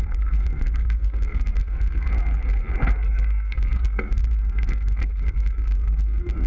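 Orange Gyro 29er mountain bike rolling fast over a dirt trail and then gravel, with heavy wind rumble on the handlebar camera's microphone. Tyre noise and a constant chatter of small rattles from the bike and mount run through it, with a few sharper knocks from bumps around the middle.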